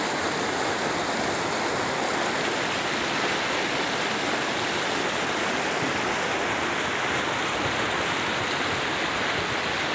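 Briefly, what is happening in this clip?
Shallow river water rushing and splashing over rocks in a small rapid, a loud steady rush.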